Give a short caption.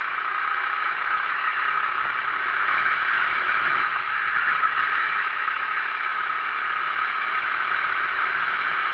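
Sodi RT8 rental kart's 390cc four-stroke engine running at racing speed, picked up by an onboard camera mounted on the kart.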